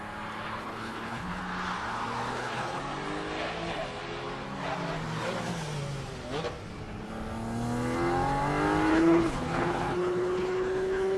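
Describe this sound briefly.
Porsche 718 Cayman GT4 RS's naturally aspirated 4.0-litre flat-six revving hard on track. There are long pulls of steadily rising pitch, broken by shifts and quick up-and-down revs into corners.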